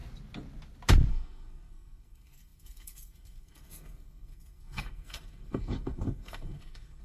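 Sparse clicks, knocks and rattling with one loud thump about a second in, over a low steady rumble, as part of a collage in an experimental noise track.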